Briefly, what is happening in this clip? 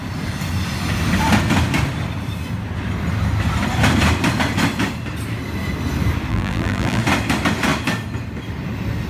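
Double-stack container train's well cars rolling past close by: a steady low rumble.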